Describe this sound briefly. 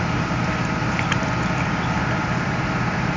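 A steady low engine hum, unchanging throughout.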